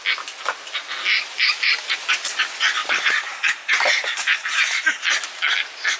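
Young Yucatan black howler monkey yelling in anger: a rapid run of short, high-pitched cries, several a second, loudest in the middle.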